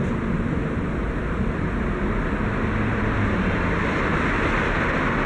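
Steady rumble and hiss of parking-garage background noise, growing a little louder in the second half.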